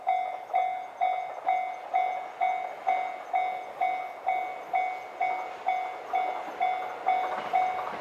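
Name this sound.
crossing bell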